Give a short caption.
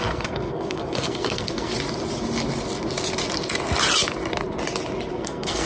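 Clear plastic packaging crinkling and rustling as it is handled.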